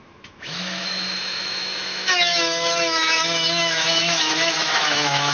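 Handheld router with a rebate cutter switched on about half a second in, spinning up to a steady whine. About two seconds in it starts cutting a rebate into the edge of OSB board, growing louder and rougher as the cutter takes load.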